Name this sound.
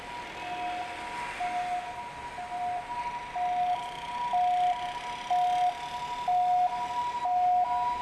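siren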